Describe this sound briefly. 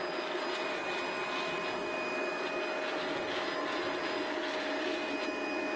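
Cleanmate QQ-2 robot vacuum running as it drives about, its fan and brush motors giving a steady whir with a high whine on top.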